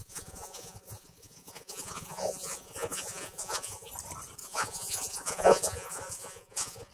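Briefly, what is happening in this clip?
Several dogs playing rough-and-tumble, with scuffling, panting and short vocal sounds.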